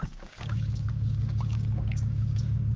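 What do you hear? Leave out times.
Kayak paddle strokes.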